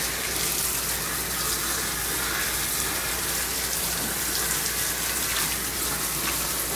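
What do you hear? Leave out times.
Pistol-grip spray nozzle on a hose spraying water over a dog's wet coat in a bathing tub, rinsing it.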